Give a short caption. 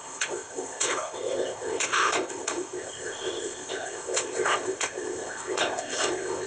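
Metal spatula stirring leaves and green chillies in a metal kadai.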